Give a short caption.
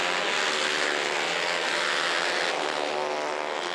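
Several 150 cc racing kart engines running at high revs, their pitch sweeping up and down as the karts accelerate, lift off and pass.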